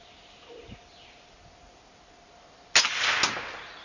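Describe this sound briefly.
Scattered clicks and a few sharp cracks.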